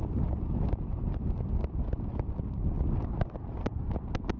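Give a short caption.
The side exhaust of a 2011 Mercedes-Benz G55 AMG's supercharged V8 at steady highway cruise, heard through heavy wind rushing over an outside-mounted microphone.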